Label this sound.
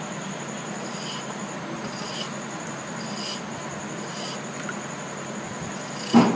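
knife cutting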